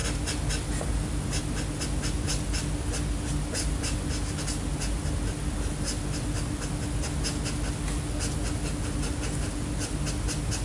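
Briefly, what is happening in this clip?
Felt-tip marker scratching on paper in quick, repeated colouring strokes, over a faint steady hum.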